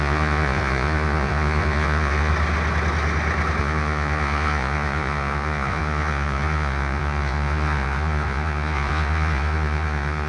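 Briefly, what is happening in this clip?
Freight train cars rolling past close by.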